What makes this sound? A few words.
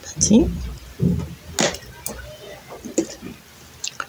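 knitting needles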